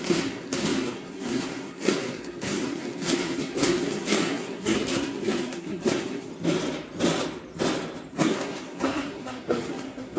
Sound effects > Objects / House appliances
OBJWhled-Samsung Galaxy Smartphone, CU Big Cart By 01 Nicholas Judy TDC
A big cart passing by. Recorded at Lowe's.
pass-by, big, Phone-recording, cart